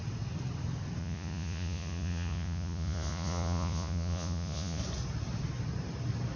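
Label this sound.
ambient noise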